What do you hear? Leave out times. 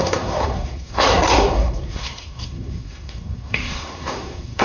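Plastic electrical socket boxes being handled and trimmed: irregular clicks, knocks and rustling.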